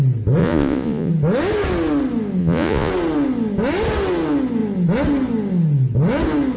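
Kawasaki Ninja sportbike engine revved repeatedly in quick throttle blips, about one a second, each jumping up sharply in pitch and then falling back toward idle.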